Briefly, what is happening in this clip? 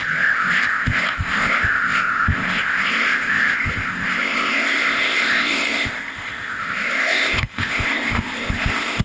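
Race snowmobile engine revving up and dropping back over and over as the throttle is worked through the bumps, with wind rushing past a helmet-mounted camera. Several sharp knocks come through as the sled jolts over the bumps.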